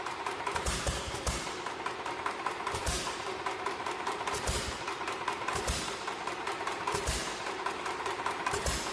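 Antique hit-and-miss gas engine running, firing in low thumps at uneven gaps of about half a second to a second over a fast, steady mechanical clatter. It is running a little fast and not yet firing consistently, so the governor still needs adjusting.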